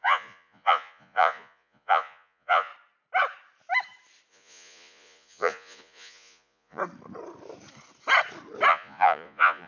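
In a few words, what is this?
dog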